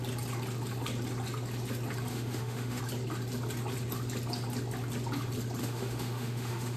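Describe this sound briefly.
Washing machine filling with water over a steady electrical hum.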